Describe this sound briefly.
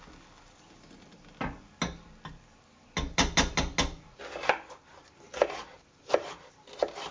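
Kitchen handling sounds: a few separate clinks and knocks of a pot lid and utensils over a pot of cooked rice.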